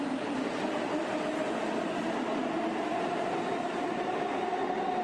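Shinkansen bullet train in a station, heard as a steady rushing noise with a faint even hum under it.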